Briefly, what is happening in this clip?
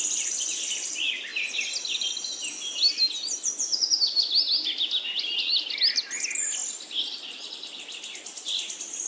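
Birdsong.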